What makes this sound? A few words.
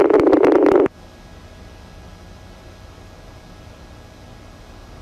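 police radio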